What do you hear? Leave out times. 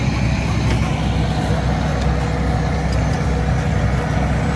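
Boat engine running steadily, a constant low hum with no change in pitch.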